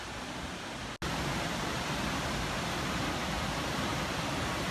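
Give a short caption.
Two-tier waterfall, about 30 m high, with water pouring steadily into its plunge pool.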